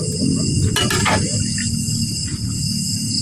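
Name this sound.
crickets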